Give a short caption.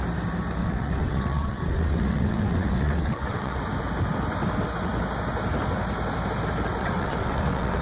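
Heavy diesel engines of a Caterpillar crawler excavator and a John Deere crawler dozer running at work, loud and steady.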